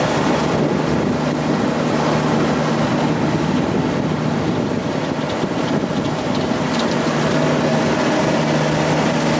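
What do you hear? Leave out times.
Class 345 Aventra electric multiple unit running along the approach to the tunnel portal: a steady hum of several low tones from its traction equipment over wheel-on-rail noise.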